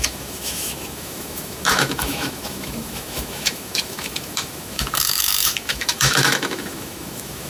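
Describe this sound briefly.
Hands handling small die-cut metallic-paper tree pieces on a craft mat: faint paper rustles and light taps.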